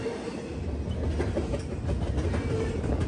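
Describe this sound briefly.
Intermodal freight train of container well cars rolling past close by: continuous loud rumble of steel wheels on rail, with repeated sharp wheel clacks and a steady tone running under it.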